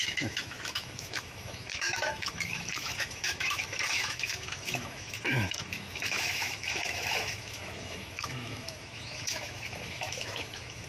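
Close-up wet chewing and lip-smacking of someone eating a crispy pork pancake wrapped in a raw cabbage leaf with herbs: irregular short clicks and smacks. There is one brief falling tone about five seconds in.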